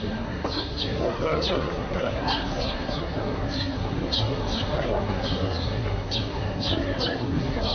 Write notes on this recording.
Easo Plaza, Captation : ZOOM H6